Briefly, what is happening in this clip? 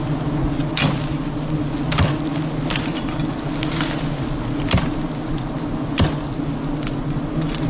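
A swarm of giant honeybees buzzing steadily.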